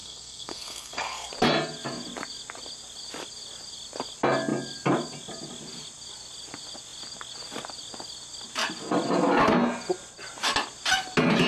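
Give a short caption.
Wooden bucket fork board being knocked and worked loose out of a steel tractor loader bucket.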